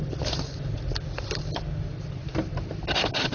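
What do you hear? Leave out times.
Laser printer drum unit handled by hand on a table.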